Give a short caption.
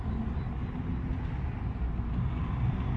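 City street traffic: a steady low rumble of vehicles.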